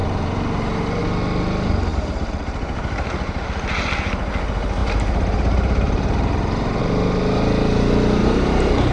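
Bajaj Pulsar RS200's single-cylinder engine running under way, its revs rising and falling as it is ridden, with a short hiss about three and a half seconds in.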